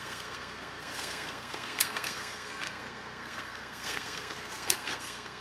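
Handling noises from a dome tent being pitched: a few sharp clicks and knocks of its poles and frame, with rustling of the tent fabric, over a steady background hum.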